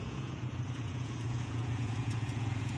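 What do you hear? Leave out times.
Road traffic noise.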